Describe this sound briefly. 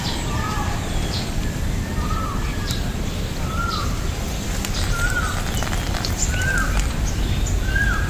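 Rural backyard ambience.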